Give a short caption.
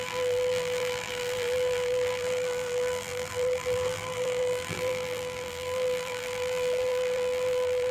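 Combat robot's spinning weapon running at full power with a loud, steady whine.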